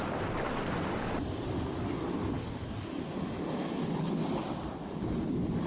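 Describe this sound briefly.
Ocean surf in the shore break: waves washing and foaming over the sand, with wind buffeting the microphone.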